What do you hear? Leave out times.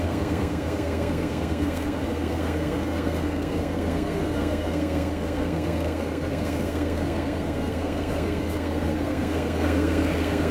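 Cabin sound of a Scania N250UD double-decker bus with a ZF automatic gearbox on the move: a steady drone of the engine under the hum of the air-conditioning unit, which largely covers the engine.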